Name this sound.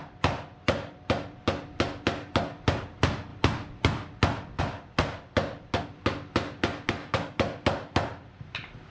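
mallet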